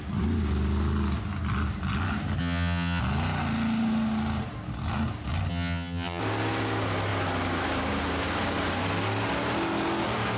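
Big engines of lifted mega trucks on oversized tyres, revving up and down as a truck drives across a dirt field. About six seconds in, the sound switches abruptly to a steady, loud drone of truck engines held at high revs under a heavy hiss.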